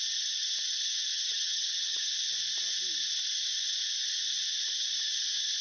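Steady shrill chorus of insects, a dense high drone with a fine rapid pulse, with scattered faint clicks and a brief faint wavering call about two and a half seconds in.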